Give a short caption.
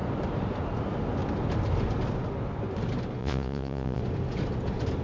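Motorhome cabin on the move: steady engine drone and road rumble from tyres on a wet road.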